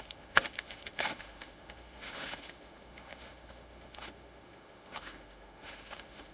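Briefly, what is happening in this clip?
A green bamboo pole jabbing and scraping into hard, dry soil.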